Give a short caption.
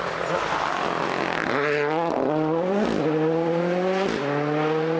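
Ford Fiesta Rally2 car's turbocharged three-cylinder engine at full throttle on loose gravel. First comes a growing hiss of tyres and stones.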